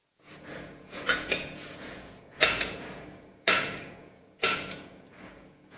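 Metal ladle clinking against a china bowl while liquid pig's blood is scooped and poured, starting about half a second in: about five sharp knocks roughly a second apart, each ringing briefly.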